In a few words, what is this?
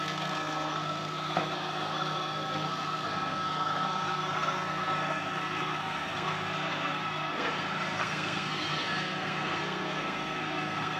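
wood planer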